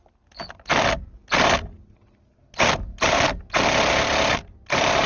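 Impact wrench hammering in six short bursts on a steering wheel centre bolt, with pauses between tries. The bolt is locked tight and does not come loose.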